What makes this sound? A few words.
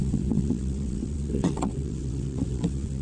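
utensils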